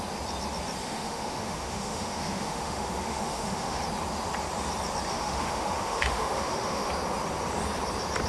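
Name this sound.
insect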